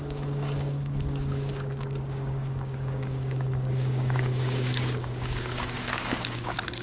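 A steady low mechanical hum, like a motor running, over the even rush of river water; the hum eases near the end, and a few faint clicks sound over it.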